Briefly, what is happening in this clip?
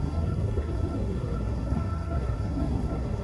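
Helicopter engine and rotor running steadily, heard inside the cabin.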